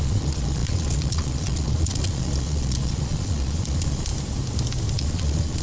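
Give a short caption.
Wood fire burning in a fireplace: a steady low rumble from the flames, with frequent sharp crackles and spitting pops at irregular moments.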